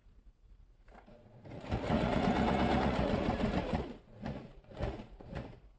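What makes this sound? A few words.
sewing machine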